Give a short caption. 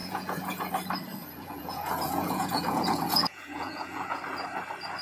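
Heavy diesel construction machinery running.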